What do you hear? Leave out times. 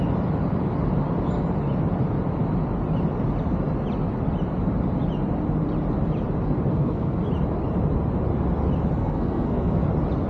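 Steady low outdoor rumble with a faint hum, and scattered short high bird chirps.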